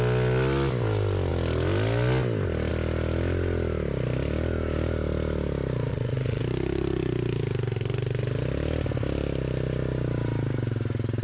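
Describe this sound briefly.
Mini dirt bike's small engine running under way, its revs rising and falling repeatedly as the throttle is worked.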